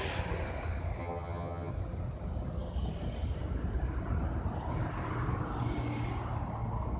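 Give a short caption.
Road traffic: cars passing at speed.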